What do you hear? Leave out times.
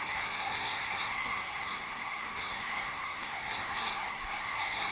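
Riding noise of a bicycle on an off-road trail: a steady rush that swells and fades as the ride goes on.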